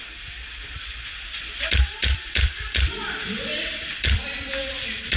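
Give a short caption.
Airsoft rifle firing semi-automatic shots, each a sharp crack.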